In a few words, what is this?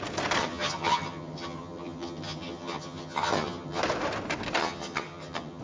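cordless drill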